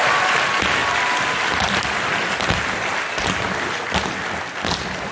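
Audience applauding, slowly fading, while tap shoes strike the wooden stage floor in single sharp clicks about once a second as the tap dancers walk off.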